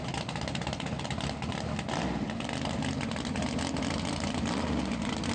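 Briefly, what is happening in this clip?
1988 Mustang drag car's engine idling with a steady low drone, heard from inside the cabin.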